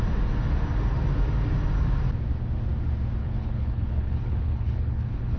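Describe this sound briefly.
Passenger car ferry's engines running with a steady low rumble under a hiss of wind and water.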